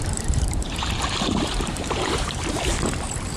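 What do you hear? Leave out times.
A hooked smallmouth bass splashing and thrashing at the surface as it is reeled in close to the bank, with a few sharp knocks. Wind buffets the microphone with a steady low rumble.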